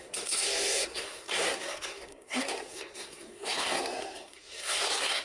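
Rummaging through a cardboard box of bagged parts: several bursts of rustling and scraping, with the loudest near the end.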